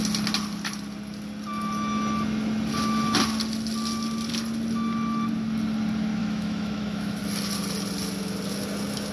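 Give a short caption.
John Deere 333G compact track loader with an MH60C forestry mulching head running steadily at high engine speed while the mulcher chews into brush, with scattered cracks of wood and one sharp crack late on. Its backup alarm beeps in three spells.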